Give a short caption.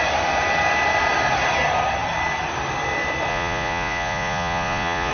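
Hair dryer blowing air over wet acrylic pour paint to push it across the canvas.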